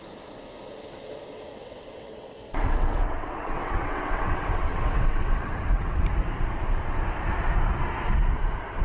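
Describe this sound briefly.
Airbus A380's four jet engines running loud.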